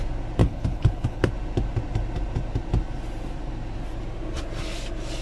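A hand patting and rubbing the perforated leather seat of a 2010 Kia Forte SX: a run of quick soft taps, then the palm sweeping across the leather near the end. A steady low hum runs underneath.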